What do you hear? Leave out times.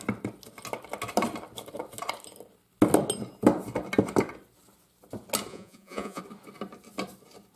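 Metal gearbox parts and tools clanking and clattering as they are handled, in bursts with pauses between.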